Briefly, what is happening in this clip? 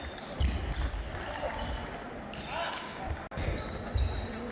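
Table tennis balls clicking back and forth on table and bats in rallies, short sharp ticks at an uneven pace, echoing in a large sports hall, with low thuds of footwork and voices around the hall.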